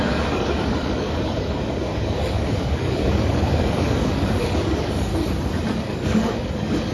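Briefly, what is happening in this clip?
Freight cars of a Norfolk Southern manifest train, tank cars and gondolas, rolling steadily past a grade crossing: a continuous noise of steel wheels on the rails.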